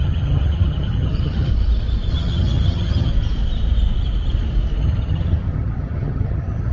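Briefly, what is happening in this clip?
City street ambience: traffic running.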